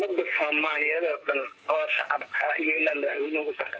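A person's voice speaking loudly through a narrow, telephone- or radio-like channel, in two long stretches with a short break just before two seconds in.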